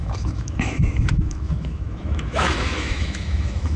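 Rod and reel handling while a small largemouth bass is reeled in: a few sharp clicks about a second in and a short rushing noise about two and a half seconds in, over a steady low rumble of wind on the microphone.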